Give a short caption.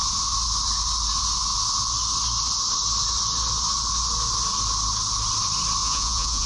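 Steady, unbroken insect chorus with two constant pitch bands, one middling and one high, over a low rumble.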